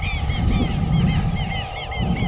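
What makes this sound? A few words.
bird flock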